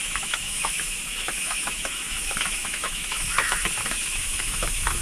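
Wood fire crackling under an iron pan of flatbread, with many small scattered crackles over a steady hiss of rain.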